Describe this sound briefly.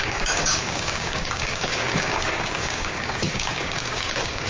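Cups and cutlery clinking and tapping on a table, a scatter of small clicks throughout.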